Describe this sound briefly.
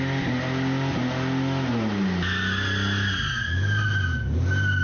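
Holden VN Commodore wagon's V6 held at high revs in a burnout, with the spinning rear tyre squealing steadily.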